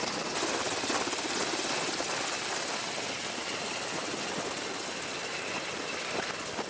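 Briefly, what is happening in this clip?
UH-60 Black Hawk helicopter running, first heard from inside the cabin as a steady engine noise with a high whine.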